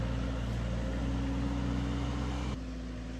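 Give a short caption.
Truck-mounted forklift's engine running steadily while it drives with a stack of lumber on its forks.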